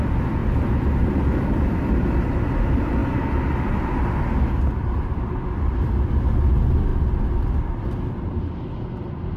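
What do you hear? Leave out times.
Steady road noise of a car driving at highway speed.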